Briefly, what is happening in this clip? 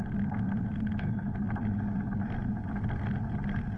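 Steady rumble and rattle of a mountain bike rolling over a gravel dirt road, with many small clicks from stones and the bike, picked up through a bike-mounted action camera along with wind on its microphone.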